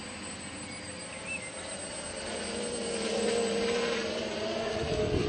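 DJI F450 quadcopter's motors and propellers buzzing in flight, growing louder as it passes close about two and a half to three and a half seconds in, its pitch bending as it goes by. Irregular low rumbling comes in near the end.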